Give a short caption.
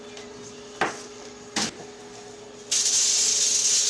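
Steady hum of a running powder homogenizer, with a few sharp knocks and three long bursts of dense rattling as hard capsules are shaken in a capsule-loading tray.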